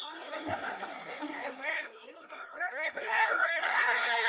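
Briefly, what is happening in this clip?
Several men's voices talking over one another at once: chatter among spectators around a wrestling mat.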